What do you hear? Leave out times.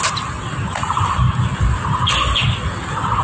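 Birds calling: a short rapid trill repeated several times, with a few brief higher chirps, over a low rumble and a few sharp clicks.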